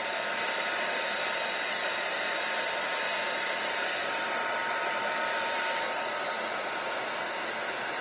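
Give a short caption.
Handheld electric dryer switched on and blowing steadily, a constant rush of air with a steady motor whine. It is drying wet water-colour paint on paper.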